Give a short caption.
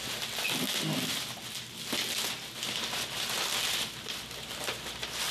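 Clear plastic wrapping crinkling and rustling as it is pulled and torn off a rifle, with small crackles throughout.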